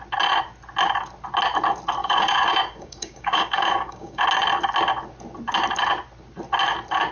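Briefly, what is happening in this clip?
Small magnets clinking and rattling against metal as they are moved by hand. The sound comes in about twenty short, irregular bursts.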